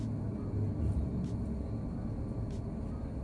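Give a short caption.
Cabin noise of an Airbus A340-600 in its climb after takeoff.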